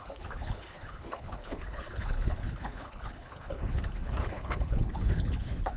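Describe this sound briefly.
Wind buffeting the microphone on a small sailing dinghy under way, with water slapping and splashing against the hull.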